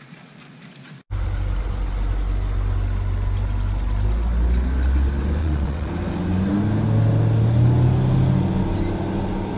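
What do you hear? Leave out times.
An outboard motor on a Bar Crusher plate-aluminium boat.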